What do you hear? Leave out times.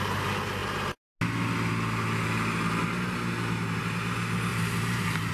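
John Deere 8200T/8210T tracked tractors' six-cylinder diesel engines running steadily while pulling land levellers, in several spliced takes separated by brief silent gaps.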